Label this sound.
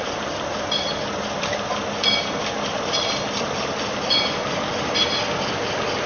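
locomotive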